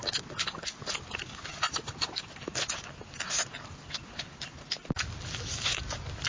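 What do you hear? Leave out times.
Close-up mouth sounds of someone eating grilled chicken.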